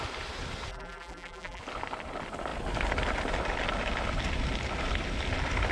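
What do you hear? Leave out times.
Mountain-bike tyres crunching and crackling over a loose gravel and stone track, under a heavy rumble of wind on the microphone at speed.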